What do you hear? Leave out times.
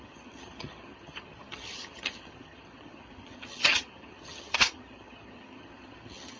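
Paper handling at a desk: book pages and loose sheets being turned and shuffled, giving soft rustles and scattered small clicks.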